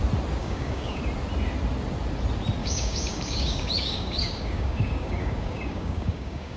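A songbird sings a quick run of about eight high notes, starting about three seconds in, with a few softer chirps before and after, over faint steady background noise in woodland.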